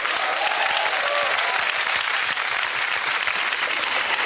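Studio audience applauding, with a faint shout or two in the first couple of seconds.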